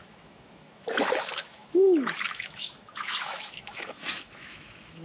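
Shallow water splashing and sloshing in several short bursts around hands releasing a small queenfish. About one and a half seconds in, a short, loud tone rises and falls, and near the end there is a brief low hum.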